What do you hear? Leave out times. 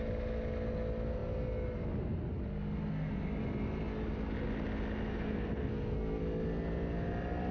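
Aprilia Tuono V4 Factory's V4 engine on track, rising in pitch as it accelerates and falling away as it slows, with sudden pitch jumps at gear changes a few times.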